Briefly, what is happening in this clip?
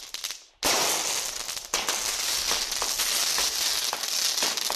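Weco "Happy Sky" consumer fireworks battery firing.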